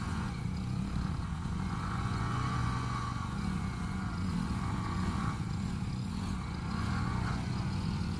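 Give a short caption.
Two small single-cylinder motorcycles, a Yamaha R15 V3 and a Hero Splendor Plus, held at high revs under load as they pull against each other on a tow rope, the engine notes rising and falling with the throttle. The R15's rear tyre spins in the dirt as it fights for grip.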